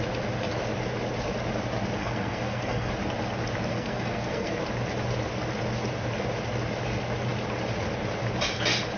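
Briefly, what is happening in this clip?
Pots boiling on a stovetop: a steady bubbling hiss over a constant low hum.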